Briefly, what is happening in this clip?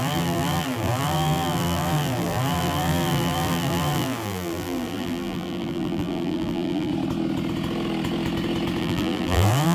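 Stihl MS660 two-stroke chainsaw fitted with a ripping chain, cutting lengthwise along a larch log at full throttle.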